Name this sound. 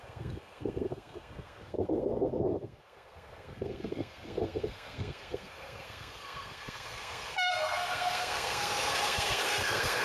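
freight train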